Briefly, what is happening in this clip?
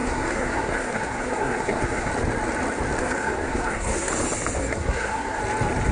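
Electric mountain bike ridden over a rough gravel and stone track: a steady rumble of tyres and rattle, with the mid-drive assist motor whining steadily while pedalling.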